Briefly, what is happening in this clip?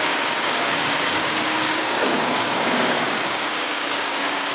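Active 2.0 electric pressure washer spraying a steady hissing jet of water while its motor and pump hum.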